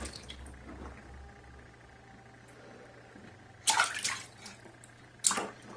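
Water splashing in a plastic baby bathtub as a toddler slaps the surface with her hands: three short bursts of splashing, the loudest about three and a half seconds in and another a second and a half later.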